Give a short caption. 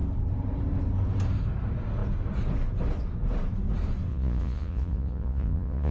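Vintage tram running, heard from inside the driver's cab: a steady low rumble of the motors and wheels on the rails with a faint steady whine, and frequent clicks and knocks throughout.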